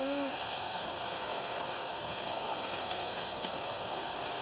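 Night insect chorus: a steady, high-pitched shrill trill that runs on without a break.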